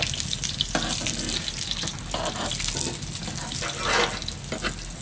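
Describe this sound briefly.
Bolani frying in shallow oil in a wide metal pan over a wood fire: a steady sizzle and crackle, with now and then a brief scrape as forks move the breads in the pan.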